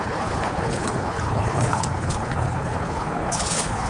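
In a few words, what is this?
traffic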